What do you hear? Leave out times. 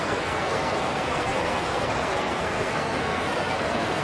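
A rocky stream running over small cascades: a steady, unbroken rush of water.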